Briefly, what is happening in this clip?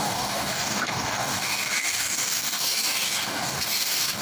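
Woodworking machinery cutting wood.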